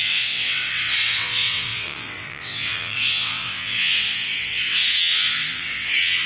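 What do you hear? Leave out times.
A brood of budgerigar chicks making a continuous, raspy begging chatter: many short, overlapping calls with no pause.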